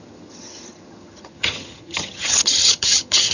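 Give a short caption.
Hand-stitching a leather wallet.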